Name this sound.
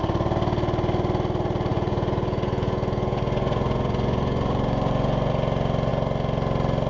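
small engine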